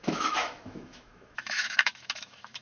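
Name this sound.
trowel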